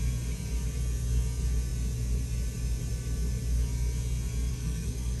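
Steady low electrical hum with a faint buzz.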